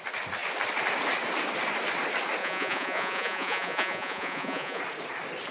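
Audience applauding. The clapping starts suddenly, holds steady, then thins out near the end.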